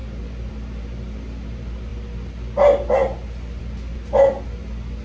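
Dog barking: two quick barks about two and a half seconds in, then a single bark a little over a second later.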